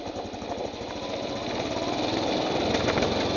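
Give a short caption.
Kawasaki KLR650 single-cylinder engine running at low speed, heard from the rider's helmet.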